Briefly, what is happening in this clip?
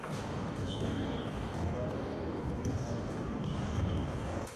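Basketball game noise in a large gymnasium: the ball bouncing on the court, with short high sneaker squeaks.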